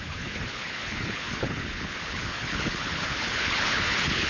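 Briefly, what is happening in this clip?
Strong wind rushing through spruce treetops in gusts that swell and ease, with brief lulls, and wind buffeting the microphone with a low rumble.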